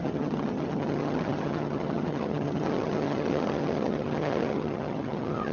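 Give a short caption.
Wind buffeting the microphone: a loud, steady rushing rumble.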